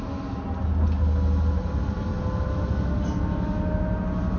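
Inside a BMC Procity city bus cruising at highway speed in sixth gear of its ZF Ecomat automatic gearbox: a steady low drone of engine and drivetrain, with the differential's whine running above it.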